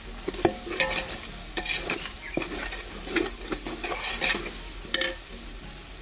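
A ladle stirring and scraping a pot of spiced onion-tomato masala frying in oil, with a steady sizzle and irregular clacks of the ladle against the pot.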